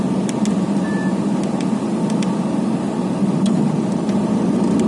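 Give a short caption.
Steady low hum of a car idling, heard inside the cabin, with faint clicks now and then as the keys of a Nokia 1110 are pressed.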